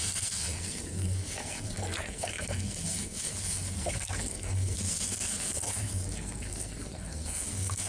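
Boat moving across a wide river: a steady low hum under the hiss and splash of water along the hull, with the splashing swelling near the start, around five seconds in and again near the end.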